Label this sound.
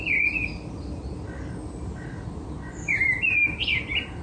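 bird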